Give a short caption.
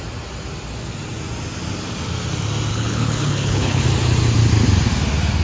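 The Aare river's fast water rushing through the gorge.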